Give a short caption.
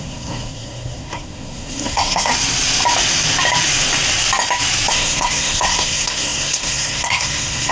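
Potatoes frying quietly in oil.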